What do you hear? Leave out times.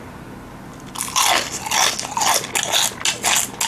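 A person biting into and chewing extra-crispy fried chicken cut into small pieces.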